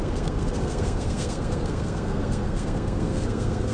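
Steady engine and road noise inside the cab of a moving Ford Super Duty pickup.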